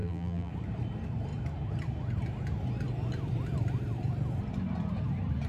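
A siren sounding in quick rising and falling sweeps over the steady noise of a large street crowd.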